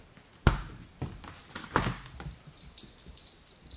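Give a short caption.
A puppy moving about on a wooden floor: scattered knocks and taps.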